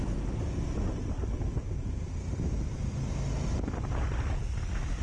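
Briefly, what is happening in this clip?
Wind rushing over the microphone of a 2021 KTM 1290 Super Adventure riding at road speed, loud and continuous, with the bike's V-twin engine running underneath.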